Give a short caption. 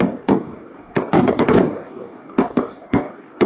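Fireworks grand finale.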